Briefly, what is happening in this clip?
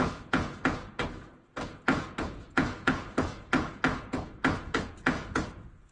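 Hammer blows on a wooden barn wall: three quick strikes, a short pause.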